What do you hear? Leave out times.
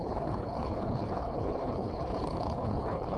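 Steady rumble and rattle of tyres rolling down a gravel dirt track, picked up by a camera mounted on the vehicle.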